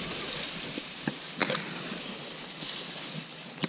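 Steady rustling hiss with a few sharp snaps or clicks: one just over a second in, a quick pair a moment later, and one near the end.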